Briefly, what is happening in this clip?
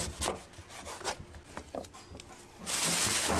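Kitchen knife chopping on a wooden cutting board.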